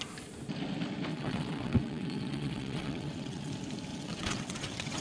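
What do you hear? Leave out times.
Breaded cusk nuggets sizzling and crackling in hot oil with garlic in a frying pan on a propane camp stove.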